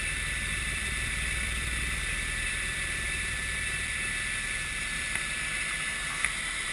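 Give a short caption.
Helicopter in flight heard from inside the cabin.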